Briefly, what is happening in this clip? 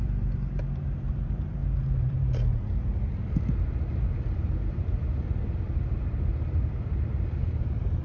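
Car interior road noise while driving on a snow-covered road.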